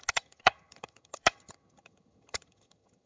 Recording of a camp fire at the campground in the Burynanek State Recreation area. A log is added to the fire about half way through the recording